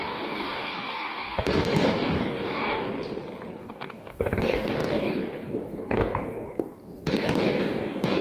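Aerial fireworks shells bursting, about half a dozen sharp bangs, each followed by a long fading rumble, with bouts of fast crackling in between.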